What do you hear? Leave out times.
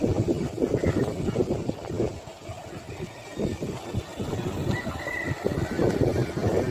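Wind buffeting the microphone.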